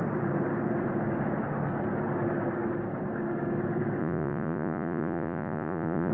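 Passenger train running at speed, a steady rumble and rush with a low held hum.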